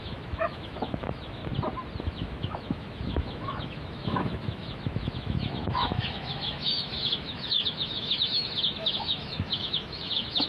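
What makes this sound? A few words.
chicks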